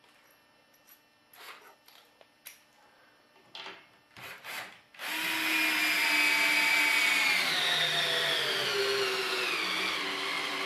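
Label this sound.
cordless drill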